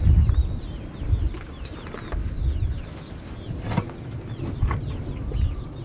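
Many small birds chirping, short falling chirps overlapping throughout, over a gusty low rumble. Two sharp taps about three and a half and four and a half seconds in, a ladle knocking against the metal cooking pot.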